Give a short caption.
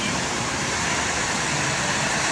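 Truck air horns sounding a chord over the noise of passing trucks' diesel engines: a brief toot.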